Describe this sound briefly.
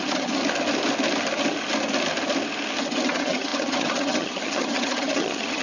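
Marchant ACT-10M proportional-gear mechanical calculator working through an automatic division: a fast, continuous mechanical clatter of rapid clicks as its gears cycle and its carriage steps across.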